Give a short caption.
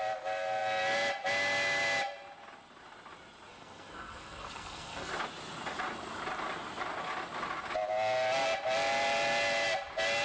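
Custom calliope of antique whistles on a 1914 Huber 25/55 steam traction engine, sounding several whistles together in a chord.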